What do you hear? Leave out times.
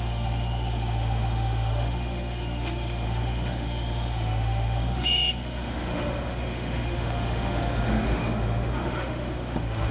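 Mahindra 595 DI Turbo tractor's four-cylinder diesel engine running steadily.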